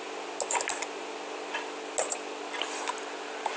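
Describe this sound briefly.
Computer keyboard being typed on in scattered single keystrokes and short clusters of a few keys, with pauses between them.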